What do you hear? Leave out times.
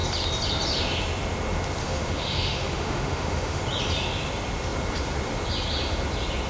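Songbirds singing.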